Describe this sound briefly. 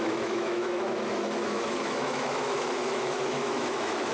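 A field of sport modified dirt-track cars racing in a pack, their V8 engines running hard together in one continuous loud drone. The pitch swells and falls as the pack comes around the oval.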